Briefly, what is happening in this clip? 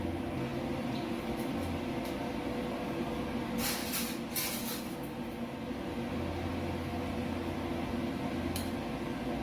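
Steady hum of kitchen machinery.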